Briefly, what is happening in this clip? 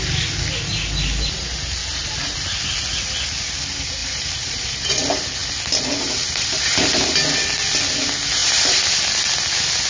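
Chopped onion stalks frying in mustard oil in a metal kadai over a low gas flame: a steady sizzle.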